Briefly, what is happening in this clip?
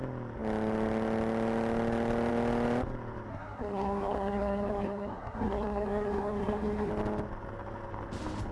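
An Alfa Romeo Spider's 3-litre 24-valve Busso V6 accelerating hard through three gears, its note rising with a short break at each upshift and each pull longer than the last.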